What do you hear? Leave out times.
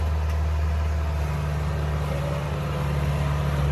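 Kubota DC-60 combine harvester's diesel engine running steadily.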